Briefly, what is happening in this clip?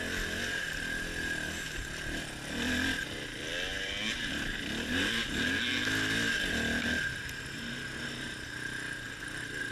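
Suzuki DR350's single-cylinder four-stroke engine being ridden off-road.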